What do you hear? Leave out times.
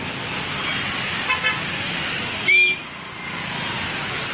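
Busy street traffic: motorbikes and a bus running amid crowd voices, with vehicle horns tooting several times.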